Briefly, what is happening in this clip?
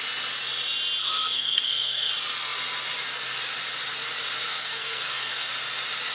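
Bridgeport-type vertical milling machine slotting steel with a roughing end mill: a steady hiss over a faint hum from the 1 hp spindle.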